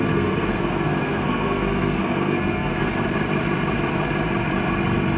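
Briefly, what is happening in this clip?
Motorcycle engine running at low speed.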